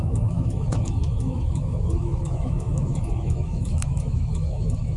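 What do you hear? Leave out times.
Road traffic noise.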